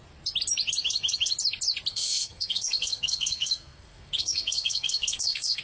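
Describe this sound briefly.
European goldfinch singing.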